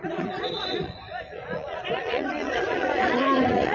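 Spectators chattering at a football match, several voices overlapping close by, growing louder toward the end.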